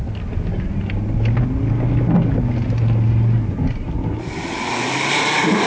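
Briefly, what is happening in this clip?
An off-road 4x4's engine drones at low revs, heard from inside the cabin, with scattered knocks and thuds of mud and branches striking the body.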